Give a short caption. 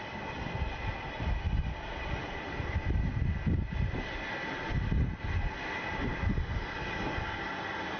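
LMS Ivatt 2MT tank engine No. 41312 working slowly under steam.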